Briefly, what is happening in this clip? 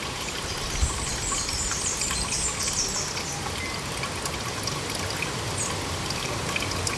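Washing machine drain water pouring steadily from the drain hose into a laundry sink.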